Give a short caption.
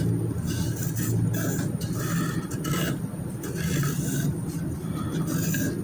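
Pencil scratching on a wooden board in short, irregular strokes as a shape is drawn freehand, with a low steady hum underneath.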